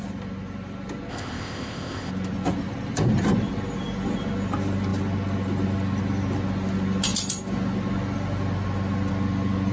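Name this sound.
sheet metal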